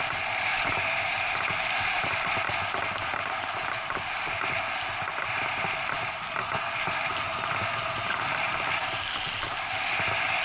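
Bicycle rolling fast along a dirt trail strewn with dry leaves behind a pulling dog: a steady rush of tyres on the ground, broken by frequent irregular clicks and rattles as the bike jolts over bumps.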